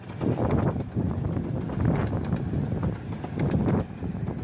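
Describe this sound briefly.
A 15-inch-gauge Romney, Hythe & Dymchurch Railway steam locomotive working a passenger train past.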